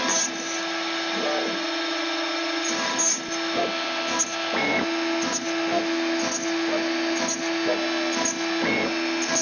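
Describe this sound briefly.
CNC router spindle spinning up.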